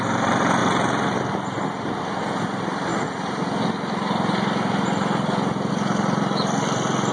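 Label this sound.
engine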